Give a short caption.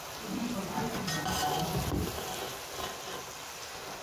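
A spoon mixing and scooping steamed biryani rice in a metal pot, with scattered clinks and scrapes against the pot.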